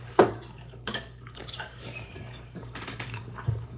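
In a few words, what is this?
cutlery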